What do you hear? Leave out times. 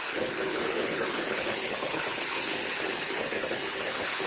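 Electric hand mixer running steadily, its twin beaters whisking runny cake batter in a stainless steel bowl; the motor's whine wavers a little in pitch as the beaters work through the batter.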